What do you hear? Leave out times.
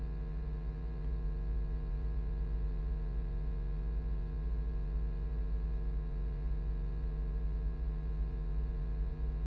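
Steady electrical mains hum with many overtones, buzzy and unchanging, with no stadium sound beneath it.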